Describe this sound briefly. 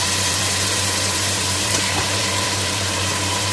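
Raw chicken pieces sizzling in hot oil with onions and garlic in a stainless steel pot.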